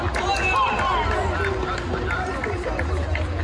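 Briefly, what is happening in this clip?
Futsal players calling and shouting to one another during play, with running footsteps and sharp knocks of the ball, over a steady low rumble.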